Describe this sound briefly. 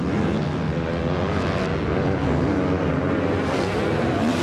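Motocross bike engines revving hard, more than one bike at once, the pitch dropping and climbing again several times as the riders open and close the throttle.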